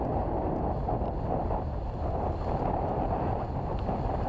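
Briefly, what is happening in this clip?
Steady wind rush on the action-camera microphone of a mountain bike riding fast down a wet dirt trail, with the rumble of tyres and bike underneath. The noise dips briefly a few times.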